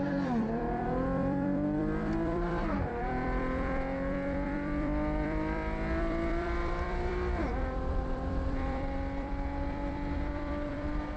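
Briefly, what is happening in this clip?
Infiniti G37 sedan's 3.7-litre V6, with a 3-inch single-exit exhaust and resonated test pipes, heard from inside the cabin.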